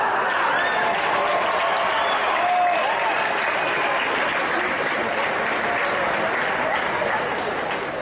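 Crowd applauding and cheering after a touch is scored in a foil fencing bout. It starts suddenly and tails off near the end.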